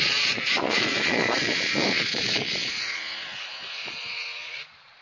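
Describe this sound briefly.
Small child's dirt bike engine running and revving up and down as it rides the track.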